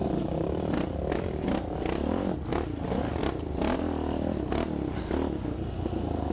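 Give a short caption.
Yamaha Raptor 700R quad's single-cylinder four-stroke engine running under changing throttle, rising and falling in pitch while riding a rough dirt trail, with clattering knocks from the machine bouncing over the ground.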